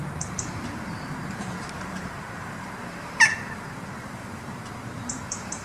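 High-pitched calls from small animals over a faint steady background: a pair of short chirps about half a second in, one loud squeak that falls steeply in pitch a little under 3.5 s in, and a quick run of four short chirps near the end.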